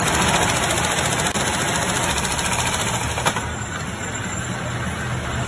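Boot-making machinery running with a steady low hum and noise. A sharp click comes about three seconds in, after which the sound is a little quieter.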